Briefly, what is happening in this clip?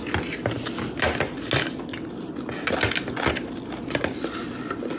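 Close-miked mouth chewing a mouthful of taco, with irregular crisp crunches and wet clicks.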